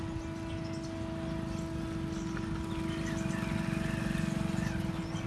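Vande Bharat Express train horn sounding one long, steady blast as the train approaches at speed. A low rumble from the train swells underneath about halfway through, with birds chirping faintly.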